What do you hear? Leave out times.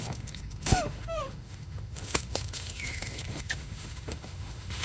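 Rustling and crunching of leaves and twigs in forest undergrowth as young macaques move about.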